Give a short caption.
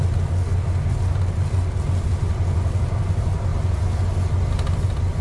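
Loaded Tata 12-wheel truck driving at highway speed: a steady low engine rumble with road noise.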